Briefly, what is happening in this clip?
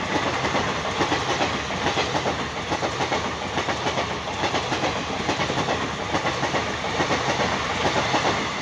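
Indian Railways passenger coaches rushing past at speed close by, with a continuous rattle and clickety-clack of wheels over the rails.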